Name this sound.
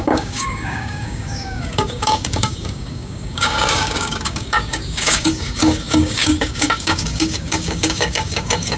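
hand saw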